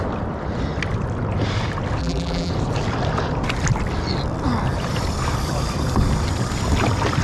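Paddle strokes from a stand-up paddle board pulling through calm seawater, over a steady hiss of wind on the microphone.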